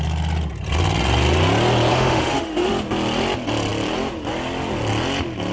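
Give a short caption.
Rock racing buggy's engine revving hard again and again, its pitch swinging up and down as it climbs a rocky dirt hill.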